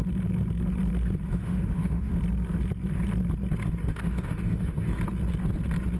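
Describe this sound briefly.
Mountain bike riding down a rough trail: a steady loud rumble of wind and ride noise on the body-worn camera's microphone, full of rapid rattles and knocks from the bike over the ground.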